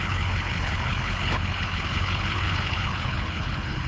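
The truck's 6.0-litre turbo diesel V8 is idling steadily, giving a constant low hum.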